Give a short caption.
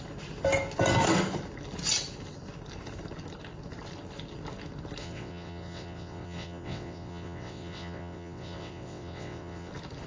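Steak, mushrooms and onions simmering gently in a white-wine and butter sauce in a pan, a faint steady bubbling.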